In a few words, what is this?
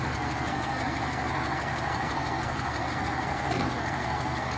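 truck engine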